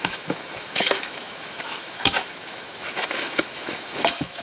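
Scattered knocks and clicks of cut deadwood and a folding saw being handled and set down in the snow, with a sharp knock about two seconds in and a louder one about four seconds in.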